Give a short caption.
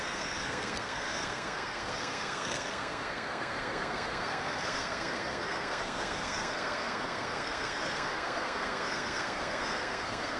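Steady rush of wind over a Parkzone Radian glider's airframe and its onboard camera microphone in flight, with a thin high whine that wavers up and down in pitch throughout.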